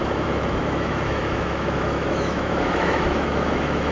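Motor scooter running along the road while being ridden, a steady engine and road rumble.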